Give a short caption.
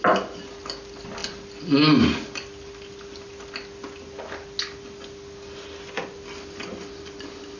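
Close-up eating sounds of a cheesy meat pie with flaky pastry: scattered bites, chewing and wet squelches, with knocks from a ceramic sauce bowl being handled.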